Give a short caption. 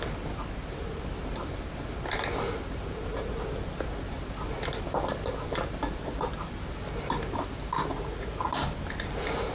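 Small metal screws being driven by hand with a screwdriver into the base plate of a CPU cooler pump block: faint scattered clicks and short scrapes of screw and tool.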